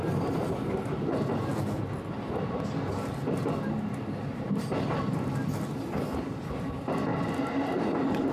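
Electric train running, heard from inside the front car: a steady rumble of wheels on rail with irregular clacks as the wheels pass over rail joints and points.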